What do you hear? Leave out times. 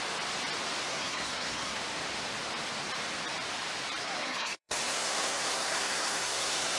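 Sea surf breaking and washing up a sandy beach.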